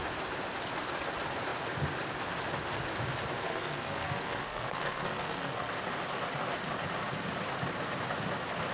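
Steady rain falling in a thunderstorm, an even hiss, with one sharp tick about four and a half seconds in.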